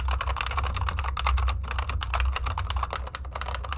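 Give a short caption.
Fast, continuous typing on a Unicomp Model M buckling-spring keyboard whose central keys are floss- and bandaid-modded, giving a clacky sound rather than a metallic spring ping.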